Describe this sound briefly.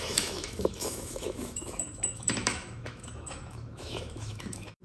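Close-miked eating by hand: chewing and smacking of mutton curry, with wet tearing and squelching of meat.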